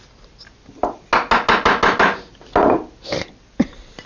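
Hand-pushed bench chisel paring wood on a dovetail joint. About a second in comes a quick run of about seven short, crisp cuts, then two longer scraping cuts near the end.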